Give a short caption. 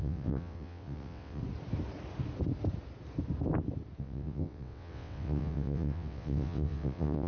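Wind buffeting the phone's microphone.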